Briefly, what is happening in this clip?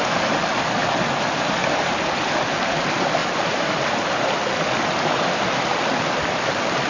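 Shallow rocky mountain stream rushing and splashing over boulders in a steady, unbroken rush of water.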